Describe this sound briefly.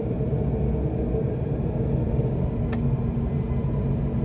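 Embraer 195's turbofan engines heard from inside the cabin.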